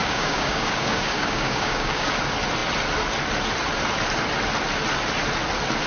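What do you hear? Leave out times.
Steady rain, an even hiss that holds unchanged throughout.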